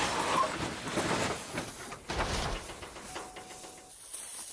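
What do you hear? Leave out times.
A car crashing: a sharp impact.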